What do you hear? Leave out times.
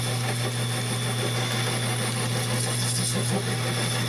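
1937 South Bend metal lathe running with a steady motor hum while a carbide-tipped cutter turns down 2-inch aluminum bar stock.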